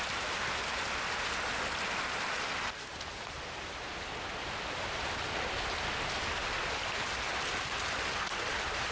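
Forest stream rushing steadily as an even hiss. It drops abruptly about three seconds in, then slowly swells back up.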